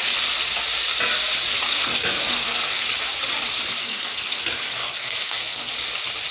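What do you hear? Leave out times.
Chicken pieces frying in hot oil in a steel kadai.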